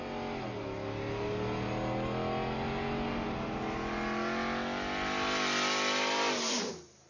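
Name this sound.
truck engine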